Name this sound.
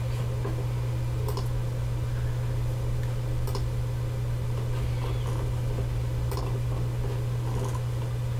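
clicking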